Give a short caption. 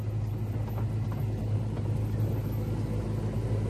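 Steady low engine hum of the vehicle towing a barrel train, with the rumble of the barrel cars rolling over a dirt path.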